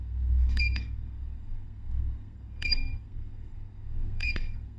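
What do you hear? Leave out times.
ONWA KP-38 chartplotter's key beeps.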